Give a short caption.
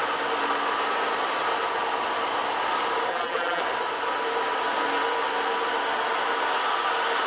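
The toothed cutter wheel of a spiraling tool cuts spiral grooves into a spinning wooden cane blank on a wood lathe. It makes a steady, dense cutting noise over the constant hum of the lathe motor.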